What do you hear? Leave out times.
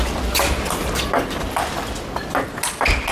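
Table tennis rally.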